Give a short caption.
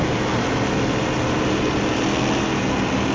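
Donzi 43 ZR and 38 ZR powerboat engines running hard at speed, a loud steady drone over the rush of water and spray.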